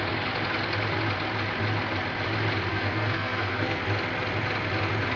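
Engine of a Toyota 4-ton forklift idling steadily, heard up close by the spinning alternator pulley and drive belt.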